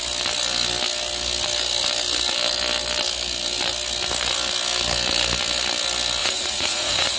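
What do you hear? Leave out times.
Ultrasonic cleaner running: a steady high-pitched whine and hiss with irregular crackling clicks. This is the sound of cavitation in the bath, which is pitting holes in a sheet of aluminium foil.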